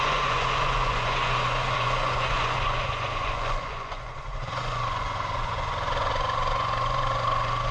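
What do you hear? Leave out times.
Motorcycle engine running under way along a lane, its note stepping up and down with the throttle, over a steady rush of wind noise.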